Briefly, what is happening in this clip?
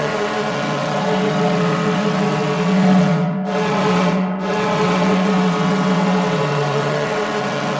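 Ice hockey arena goal horn blowing one long, loud blast.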